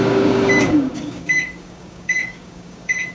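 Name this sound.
microwave oven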